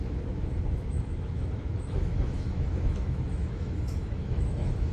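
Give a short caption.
A diesel train running on the San'in Line, heard from inside the carriage: a steady low rumble with a constant hum over it and a few faint ticks.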